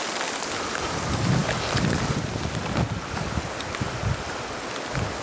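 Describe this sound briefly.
Steady rain falling, with many small drops pattering on rain gear and brush.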